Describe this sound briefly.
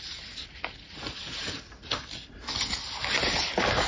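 Sheets of gel-printed paper being handled.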